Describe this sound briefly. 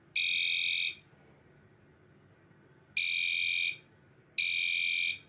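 System Sensor SpectrAlert Advance P2R fire-alarm horn sounding loud, high-pitched beeps in groups of three with a pause between groups, the temporal Code 3 evacuation pattern.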